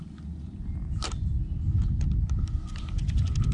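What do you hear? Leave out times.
Wind rumbling on the microphone while a spinning rod and reel are handled during a cast.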